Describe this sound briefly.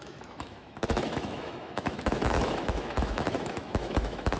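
Diwali fireworks: a few separate bangs.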